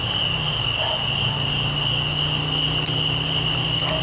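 Crickets chirping in one steady high-pitched trill, over a low steady hum, with a single faint click about three seconds in.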